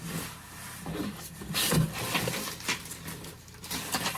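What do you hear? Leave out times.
Cardboard shipping box and packaging being handled and rummaged through: rustling and crinkling with knocks.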